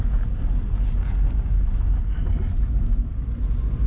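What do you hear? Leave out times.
A 1999 Honda Accord on the move, heard from inside the cabin: a steady low engine and road rumble.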